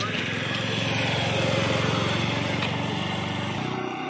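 A motorcycle engine passes close by, getting louder to a peak about halfway through and then fading as the bike rides away.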